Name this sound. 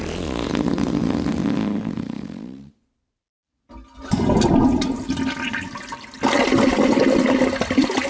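toilet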